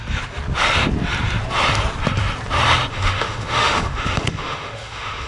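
Sounds of play on an artificial-turf pitch heard from a player's body camera: rhythmic noise of running footsteps and breathing over wind rumble on the microphone. A sharp knock of the ball being kicked comes about three-quarters of the way in.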